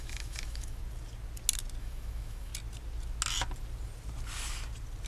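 Scattered small clicks and a few brief scrapes of a laptop motherboard being unscrewed and lifted out of its plastic case by gloved hands, over a steady low hum.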